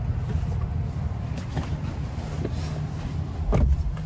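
Steady low rumble of wind and handling noise on a phone microphone as a person climbs into an SUV's second-row seat. A single loud thump near the end as he drops onto the seat.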